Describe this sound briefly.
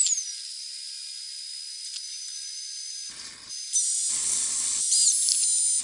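Tesla Model Y charging noise, its high-pitched whine from the car heating its battery before it charges at the full rate, heard fast-forwarded so that it comes out as thin, very high squeals and whistles.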